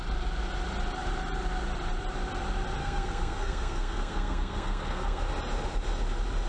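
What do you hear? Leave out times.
Racing kart engine running hard on track, heard close up from the kart itself, its pitch rising and falling gently as it accelerates out of and slows for the corners.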